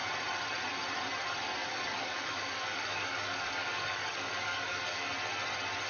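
Metal lathe running with a twist drill in the tailstock cutting into the spinning metal workpiece: a steady hiss and whir of motor, spindle and cutting with no breaks.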